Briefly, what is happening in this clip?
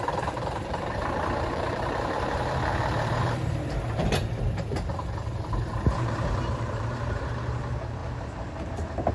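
A heavy vehicle's engine running steadily.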